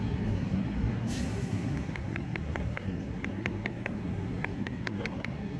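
Steady low rumble of city street traffic, with a short hiss about a second in and a quick run of sharp clicks, in small clusters, through the second half.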